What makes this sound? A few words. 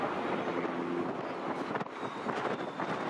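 propeller aircraft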